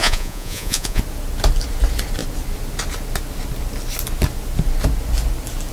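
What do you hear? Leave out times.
Trading cards handled and sorted by hand: irregular light clicks and taps at uneven intervals, with dull low bumps against the table.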